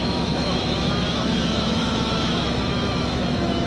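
Fire truck's diesel engine running steadily, a constant drone with a low hum in it.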